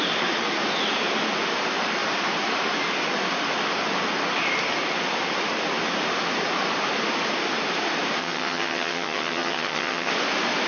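Steady, even hiss of outdoor background noise, with no distinct sound standing out.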